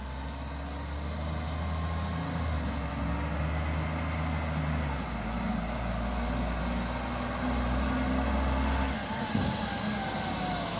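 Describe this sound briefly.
Iveco side-loading garbage truck's diesel engine running as it approaches and pulls up, with a hiss of air brakes as it stops.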